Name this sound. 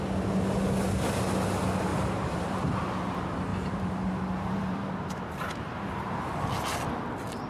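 motor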